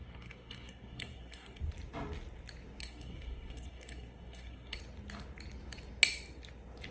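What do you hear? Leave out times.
Cutlery clinking and scraping against a plate in irregular light clicks.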